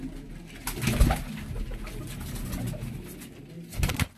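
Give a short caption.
Domestic pigeons cooing in a small enclosed loft, a low rolling coo repeated over and over, mixed with sharp flaps and claps of wings as birds take off from and land on a wooden perch.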